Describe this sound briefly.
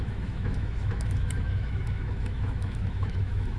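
Steady low rumble of an idling car, heard from inside the vehicle, with faint scattered ticks over it.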